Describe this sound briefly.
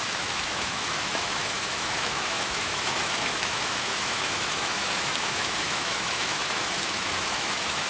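Steady rain: a dense, even hiss with fine ticks of individual drops.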